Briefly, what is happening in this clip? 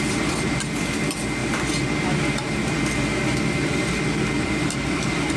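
Metal spatula scraping and clacking against a flat steel teppanyaki griddle as egg fried rice is pushed and tossed.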